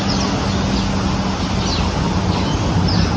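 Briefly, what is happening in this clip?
Wheels of a small garden-railway model locomotive clicking over rail joints and points as it runs in.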